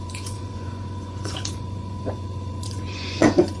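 Eating sounds: chewing and a sip from a glass of coffee, then one sharp knock a little over three seconds in as the glass is set down on the table.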